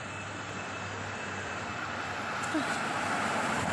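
City street traffic noise, a steady hum that grows louder toward the end.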